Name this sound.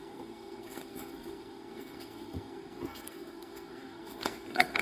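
tool handling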